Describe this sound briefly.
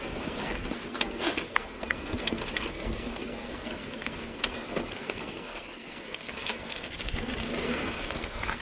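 Mountain bike ridden along a dirt trail: steady tyre and drivetrain noise with scattered clicks and knocks as the bike rattles over the ground.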